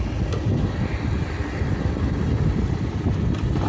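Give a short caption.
Motorcycle on the move: a continuous low rumble of engine and wind buffeting the microphone as it rides along.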